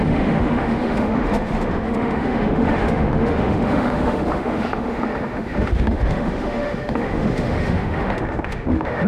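Mountain bike riding fast down a dirt singletrack: steady rolling and rattling of tyres, chain and frame over dirt and roots, with wind noise on the microphone. Harder knocks from bumps come about five and a half seconds in and again about eight and a half seconds in.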